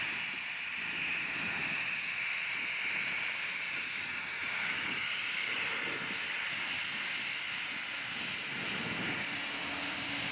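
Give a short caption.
Business-jet engines on a landing roll, a low steady rumble.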